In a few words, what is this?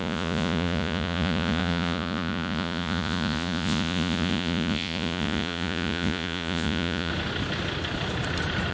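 vehicle engine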